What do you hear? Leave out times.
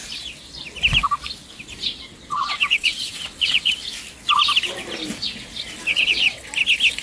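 Muscovy ducklings peeping.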